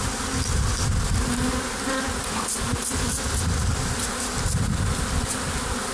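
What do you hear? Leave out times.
Honeybee colony buzzing steadily over an open hive.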